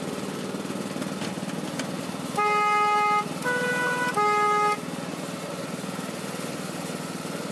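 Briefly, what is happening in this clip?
Small engine of a miniature-railway diesel-outline locomotive running steadily under way.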